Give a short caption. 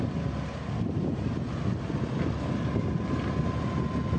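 XGMA wheel loader's diesel engine running steadily under load as the machine drives and pushes into sand with its bucket.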